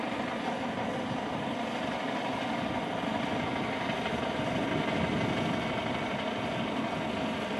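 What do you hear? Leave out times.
Helicopter hovering overhead: the steady whine of its turbine engines over the rotor noise. The pitch of the whine shifts abruptly a couple of times.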